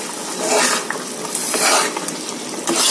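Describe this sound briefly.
Long steel spatula stirring and scraping chicken curry and potato chunks around a wok over a steady sizzle.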